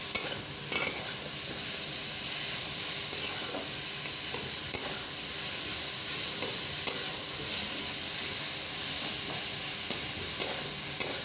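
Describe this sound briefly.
Sliced onions and green capsicum sizzling in oil in a kadai while a flat metal spatula stirs and tosses them. Sharp, irregular clinks and scrapes of the spatula against the pan sound over a steady frying hiss, coming in quick clusters at times.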